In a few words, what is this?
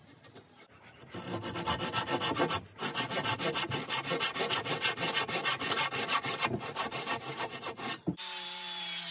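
circular saw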